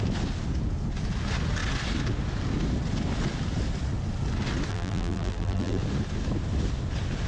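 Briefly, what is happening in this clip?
Heavy wind rumble on the microphone of a camera carried by a downhill skier.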